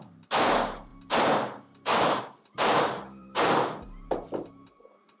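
Hammer blows against a tiled kitchen backsplash as the tile is broken out: six heavy strikes about three-quarters of a second apart, then two lighter knocks about four seconds in.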